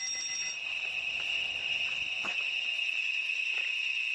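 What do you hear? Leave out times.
Inferno sound-barrier alarm sounding one loud, steady, piercing high-pitched tone, set off by its seismic detector sensing the attack on the container door.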